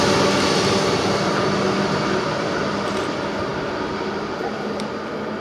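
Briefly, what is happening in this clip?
Class 86 AC electric locomotive running light (no train behind it) as it passes: a steady rumble of wheels on rails with a steady electric hum.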